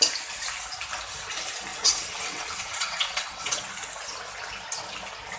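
Sliced onions frying in hot oil in a kadhai: a steady soft sizzle, with a few sharp clicks as a spatula stirs them.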